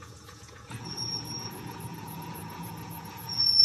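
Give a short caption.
Reamer turned slowly by a lathe in back gear, cutting through a van's kingpin bushes.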